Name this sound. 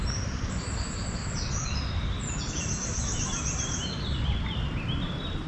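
songbird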